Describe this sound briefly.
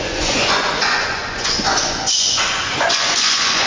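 Gym weight equipment clanking and thudding: several sharp knocks of metal weights spread through, over a steady busy-gym background.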